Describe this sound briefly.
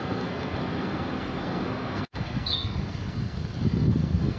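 A small bird calling outdoors.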